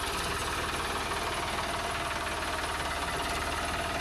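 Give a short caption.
A few light knocks in near quiet.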